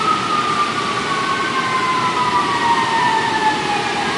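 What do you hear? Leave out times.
Emergency vehicle sirens wailing in slow rising and falling sweeps, two or more overlapping.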